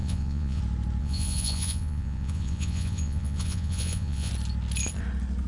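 A Ventrac compact tractor's engine idling steadily, with light metallic clinking and jingling as the Brush Grubber's hardware is handled and fitted around the stems.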